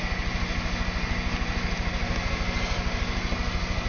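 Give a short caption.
An engine running steadily at idle.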